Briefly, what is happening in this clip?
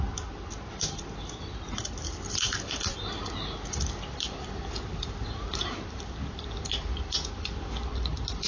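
Adhesive vinyl being weeded with a hooked weeding tool and peeled off its backing on a cutting mat. It makes faint, scattered small clicks and crackles, a dozen or so, with near quiet between them.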